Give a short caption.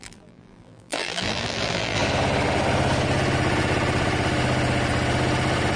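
Honda Varadero 125's V-twin engine started warm on the button: a few faint clicks.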